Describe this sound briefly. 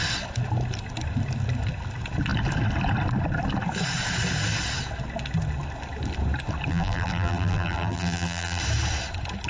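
A scuba diver breathing through a regulator underwater.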